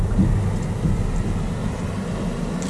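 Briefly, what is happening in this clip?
Steady low rumble of wind and sea on an action camera's microphone, with a scattering of light clicks and taps as tackle and a freshly caught fish are handled.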